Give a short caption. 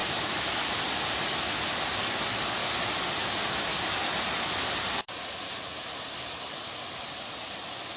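Waterfall at Kuang Si Falls: water rushing and splashing steadily.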